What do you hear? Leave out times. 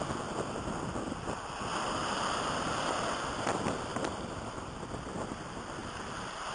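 Small waves breaking and washing up a pebble shingle beach.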